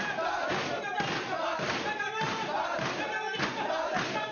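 A group of men chanting and shouting together while pounding on a table with their hands, about two thumps a second.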